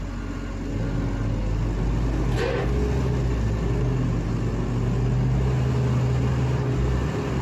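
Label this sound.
wheel loader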